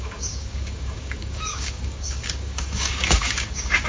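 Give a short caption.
Hands handling fishing tackle on a bench.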